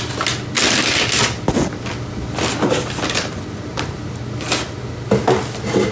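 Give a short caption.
Brown kraft packing paper crinkling and rustling in a cardboard box as a cat paws and pounces at it, with irregular sharp crackles and taps.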